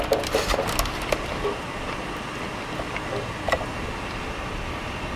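Light clicks and rustles of food and paper wrappers being handled while eating at a table, over a low steady background, with a few faint voices in the first second.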